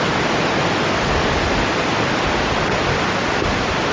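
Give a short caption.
A steady outdoor rushing noise in a bamboo forest, even and unchanging throughout.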